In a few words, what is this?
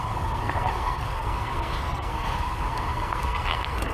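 ambience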